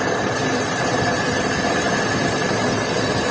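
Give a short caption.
Metal lathe running steadily while a boring bar cuts out the bore of a motorcycle cylinder: an even machine noise with a few steady tones.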